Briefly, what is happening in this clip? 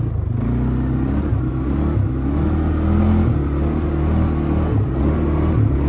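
Quad bike (ATV) engine running under load as it is driven over soft sand dunes, its pitch rising and falling with the throttle.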